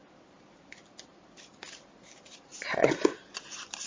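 Small scissors snipping the rounded corners off a thick playing card: a few short, crisp snips from about a second in, then a louder burst of handling noise around three seconds in.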